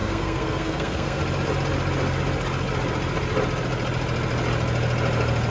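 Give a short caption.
Mahindra tractor's diesel engine running as the tractor drives along, a steady engine note.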